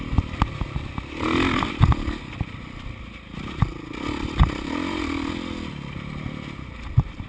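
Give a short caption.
Off-road dirt bike engine revving up and down as it is ridden hard over rough trail, heard from on board, with frequent clattering knocks as the bike hits bumps and rocks.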